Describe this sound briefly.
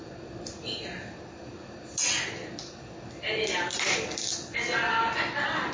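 Crab claw shell cracking and snapping as it is picked apart by hand.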